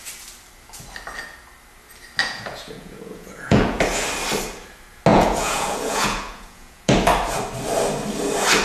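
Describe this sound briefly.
Hand plane (a No. 4½ smoothing plane) taking shavings off a thin board.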